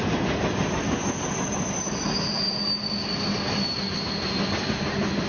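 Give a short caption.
Freight train rolling past with a steady rumble and clatter of wheels on rail.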